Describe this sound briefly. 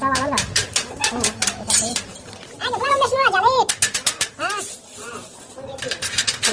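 Steel tie wire being twisted and snipped with pliers on a rebar column cage: clusters of sharp metal clicks and clinks.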